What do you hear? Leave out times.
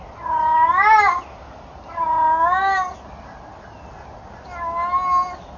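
Domestic tabby cat yowling.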